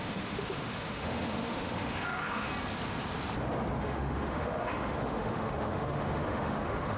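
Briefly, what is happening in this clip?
Outdoor urban ambience: a steady rushing noise of traffic and open air, changing abruptly several times where the shots cut.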